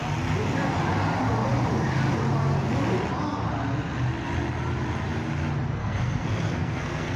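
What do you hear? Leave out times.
Several demolition derby cars' engines running and revving at varying pitch as the cars ram one another, heard over the voices of a large crowd.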